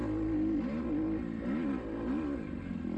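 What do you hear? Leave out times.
Kawasaki KX250XC motocross bike engine revving up and down over and over, its pitch rising and falling in quick swings as the throttle is worked.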